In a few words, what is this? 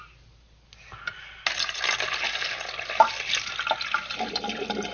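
pouring water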